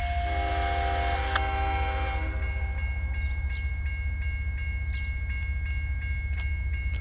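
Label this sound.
train horn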